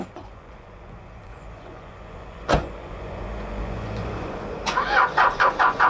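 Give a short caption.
A station wagon's door clicks open.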